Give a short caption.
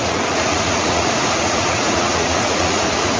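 Steady rain falling as an even, unbroken hiss, with no separate drops, thunder or other events standing out.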